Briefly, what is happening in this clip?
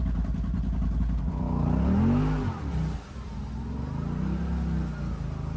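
Off-road side-by-side's engine running steadily at low revs.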